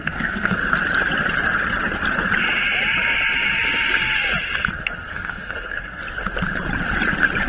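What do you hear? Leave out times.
A scuba diver breathing through a regulator underwater.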